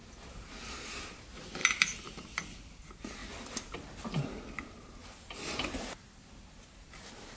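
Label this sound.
ratchet wrench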